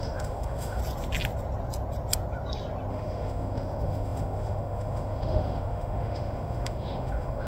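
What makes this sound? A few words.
grafting tape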